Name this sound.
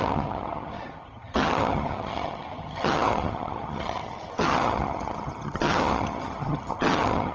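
gunshot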